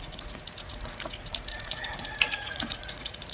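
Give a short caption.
Thick tomato spaghetti sauce simmering in a metal pan with faint, dense bubbling pops, as metal tongs stir through it and click sharply a couple of times.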